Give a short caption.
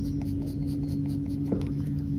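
Graphite pencil scratching across drawing paper in many quick short strokes, over a steady low hum.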